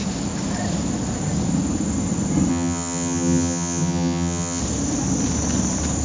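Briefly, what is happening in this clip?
Insects buzzing in a steady high drone over a low outdoor rumble.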